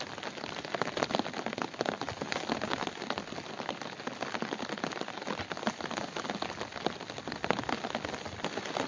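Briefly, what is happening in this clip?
Steady rain falling, a dense, even patter of drops that does not let up.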